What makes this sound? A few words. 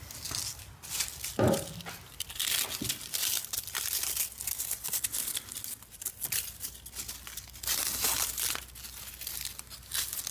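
hand plane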